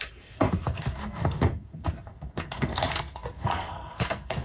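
Seasoning containers being shaken and handled over a pan of mashed potatoes: irregular clicks and taps, with a sharper knock about half a second in and another near the end.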